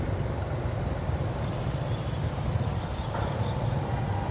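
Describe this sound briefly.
Riding a motorbike through city traffic: a steady rumble of engine and road noise, with a few short horn toots from nearby vehicles.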